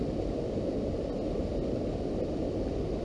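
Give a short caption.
Fast, shallow stream rushing through whitewater: a steady, even rush of water.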